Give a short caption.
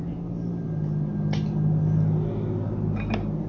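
Eating sounds.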